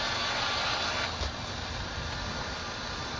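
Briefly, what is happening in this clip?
Heat gun running with a steady whir of its fan blowing hot air, used to soften headlight protection film.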